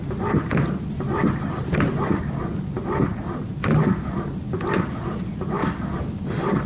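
Toddler eating in a high chair: a few short soft clicks and knocks, the strongest about a half, one and a half and three and a half seconds in, over faint room sound.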